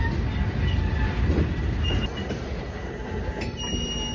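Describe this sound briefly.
Freight train cars rolling past: a steady low rumble of steel wheels on rail with scattered clicks.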